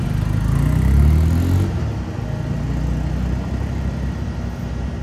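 A vehicle engine revving up, its pitch rising for about a second and a half, then running steadily. It cuts off abruptly at the end.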